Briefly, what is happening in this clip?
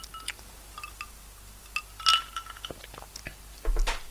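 Ice cubes clinking against a drinking glass of whiskey and cola as it is tipped to drink, a few light clinks each with a short ringing tone.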